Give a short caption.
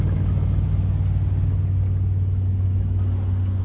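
Steady low rumble of a vehicle driving at highway speed, heard from inside the cab: engine drone and road noise together.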